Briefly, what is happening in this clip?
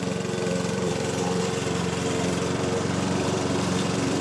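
AL-KO Classic 4.66 petrol lawn mower's engine running steadily under load as it is pushed through long grass.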